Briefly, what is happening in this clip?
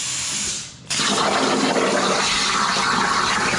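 CNC plasma cutter torch on a Langmuir Crossfire Pro table cutting sheet steel: a loud steady hiss of the plasma arc and its compressed air.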